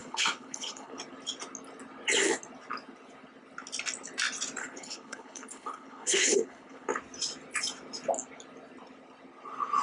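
Close-miked eating of fruit jelly with red grapes: wet mouth sounds and chewing, with small clicks of a metal spoon against plastic jelly cups and louder bursts about two and six seconds in. Near the end, jelly is slurped straight from the tipped cup.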